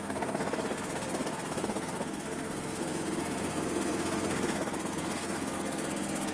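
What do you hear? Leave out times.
Helicopter running steadily in flight: a constant engine drone with several steady tones and a fast rotor flutter, unchanging throughout.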